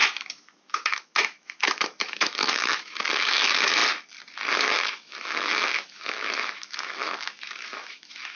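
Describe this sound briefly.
Hands crushing and crumbling dry soap with cornstarch.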